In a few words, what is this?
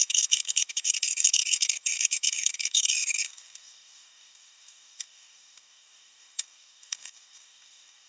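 small parts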